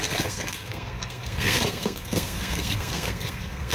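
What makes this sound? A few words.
plastic bag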